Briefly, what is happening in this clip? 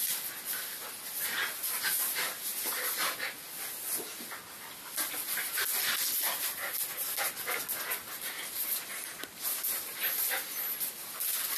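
A Eurasier puppy and an adult Eurasier play-fighting: panting and huffing, with irregular quick clicks and scrapes of claws scrabbling on a tile floor.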